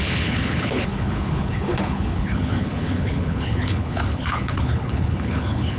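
Griddle-stall kitchen clatter: metal utensils and trays knocking, two sharp knocks about a second apart, then a quick run of lighter clinks, over a steady low hum.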